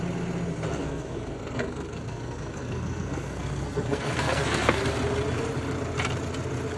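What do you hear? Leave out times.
Farm tractor's diesel engine running steadily as it pulls a disc plough through the soil.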